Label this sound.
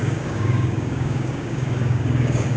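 engine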